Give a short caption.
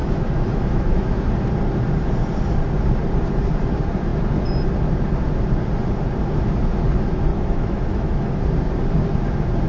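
Steady low rumble inside a truck cab at motorway speed: the drone of the diesel engine mixed with tyre and road noise.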